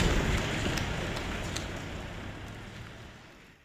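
A group of people clapping, the sound fading out steadily to silence by the end.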